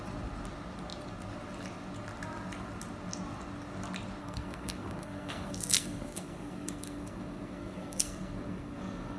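Baby macaque chewing lotus seeds and picking at lotus seed pods: faint small crunches and clicks over a low steady hum, with two sharper clicks about five and a half and eight seconds in.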